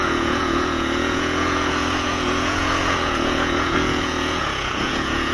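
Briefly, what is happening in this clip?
KTM 350 four-stroke single-cylinder dirt bike engine being ridden at low to moderate revs. The revs rise and fall with the throttle and ease off briefly several times.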